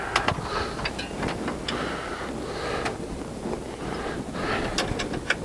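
Hand ratchet clicking in short, irregular runs as a bolt in the engine bay is turned out, with a closer run of clicks about four and a half seconds in.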